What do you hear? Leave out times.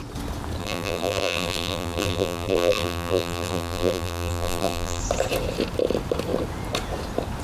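Young puppies biting and nosing an empty plastic container, giving irregular clicks, taps and knocks of thin plastic.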